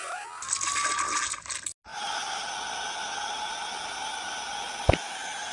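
A short rushing, water-like sound with a rising whistle, then after a brief gap a steady, static-like hiss, cut once by a quick falling swoop near the end.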